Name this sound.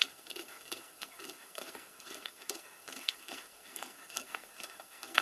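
knife cutting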